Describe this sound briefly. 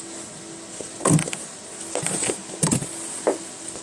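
Kittens playing on carpet right at the microphone: irregular soft thumps, taps and rustles of paws pouncing and batting a fluffy toy, with a few sharp louder knocks, over a faint steady hum.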